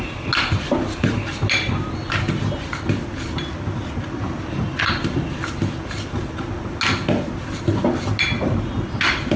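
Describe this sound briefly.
Wooden rolling pin knocking and rolling on a wooden board as flatbread dough is rolled out, with irregular sharp clicks and knocks.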